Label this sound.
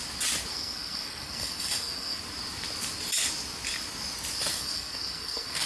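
knocking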